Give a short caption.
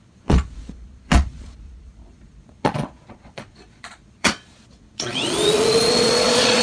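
Scattered clicks and a couple of sharp knocks.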